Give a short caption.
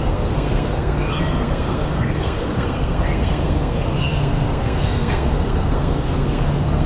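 A steady, high-pitched insect chorus of crickets or cicadas, with scattered short bird chirps over a low steady hum.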